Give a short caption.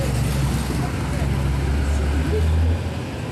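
Night street traffic: engines of passing cars, a tanker truck and motorbikes running close by.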